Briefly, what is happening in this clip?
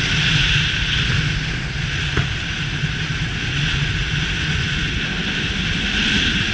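Snowboard sliding and carving over groomed snow, the scrape of the board swelling and fading with each turn, with wind rushing over the action camera's microphone.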